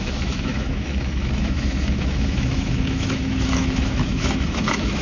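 Steady low rumble inside a car, with a hum that comes in for about two seconds midway, and faint clicks and rustles of a paper food box being handled during eating.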